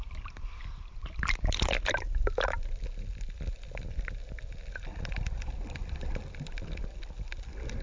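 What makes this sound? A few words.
water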